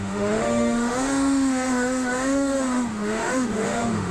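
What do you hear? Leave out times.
Snowmobile engine running hard under heavy throttle, its pitch held high and dipping briefly a few times as the throttle is eased.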